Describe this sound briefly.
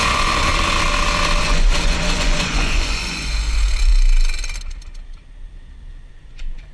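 TM KZ10B 125 cc two-stroke shifter kart engine running at low revs off the track.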